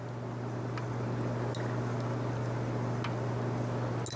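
Steady low background hum with a few faint light clicks, then a quick cluster of sharper clicks near the end, from a plastic dropper and spot plate being handled while solution is dropped into the wells.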